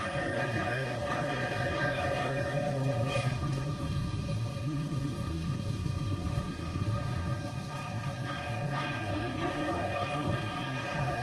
Ascensión de Guarayos, Bolivia - Campanary Church
Sound of the bells of a Church in Guarayos.
30 January 2007